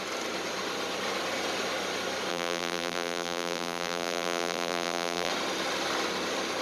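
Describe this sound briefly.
Stump grinder running under load, its cutter wheel grinding into a stump and throwing wood chips.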